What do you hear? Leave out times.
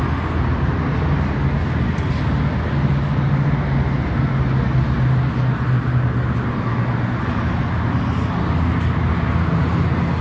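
A vehicle engine idling steadily, a low rumble.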